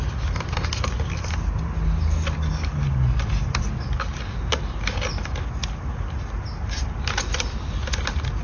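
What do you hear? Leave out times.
Scattered small clicks and taps as crimped female spade connectors are handled and pushed onto the metal terminals of a plastic rocker switch, over a low steady hum.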